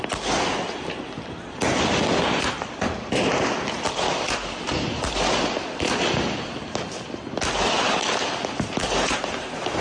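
Firecrackers and fireworks going off: many sharp bangs at irregular intervals, some close together, over a steady hissing background.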